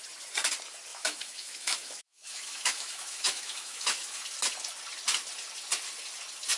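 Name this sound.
hoe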